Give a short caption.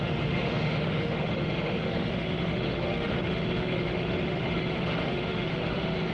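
Inside a 2018 Ursus CitySmile 12LFD city bus: its Cummins ISB6.7 diesel engine and Voith automatic gearbox are running.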